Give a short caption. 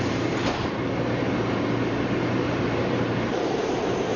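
R160 subway car heard from inside while running: a steady rumble of wheels and running gear.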